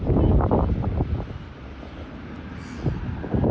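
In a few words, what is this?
wind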